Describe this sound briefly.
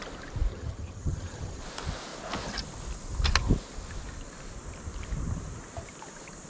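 Water splashing and sloshing in a shallow river around a wading angler.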